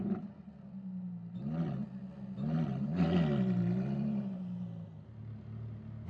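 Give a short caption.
Ferrari sports car's engine revving as it drives along, in several surges that climb and fall in pitch.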